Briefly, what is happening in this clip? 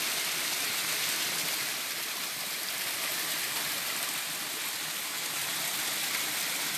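Small waterfall pouring down a layered rock face: a steady rush of splashing water.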